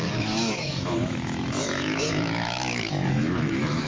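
Motocross bikes racing past one after another on a dirt track, their engines revving up and dropping in pitch again and again, several bikes overlapping.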